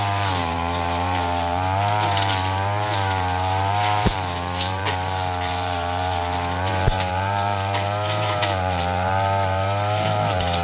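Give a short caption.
Backpack brush cutter engine running hard, its pitch wavering up and down as the blade swings through dense ferns, with a sharp tick now and then.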